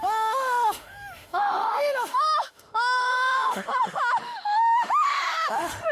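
People screaming and yelling in fright: a run of short, high-pitched cries with brief gaps between them.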